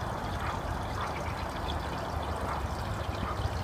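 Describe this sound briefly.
Water trickling and splashing steadily into a koi pond, with small drips now and then.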